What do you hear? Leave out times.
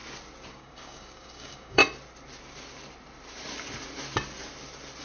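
Close-up eating sounds: roasted chicken being torn apart by hand and chewed, with rustling and smacking.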